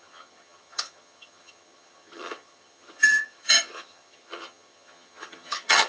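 Fork and wooden chopsticks clinking and scraping on a ceramic plate of ramen: a few separate clinks, the loudest a little past halfway, with soft eating sounds between.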